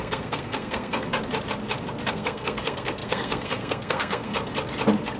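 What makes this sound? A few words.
clicking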